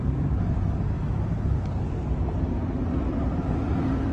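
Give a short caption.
Steady city street traffic noise: a continuous rumble of car engines and tyres.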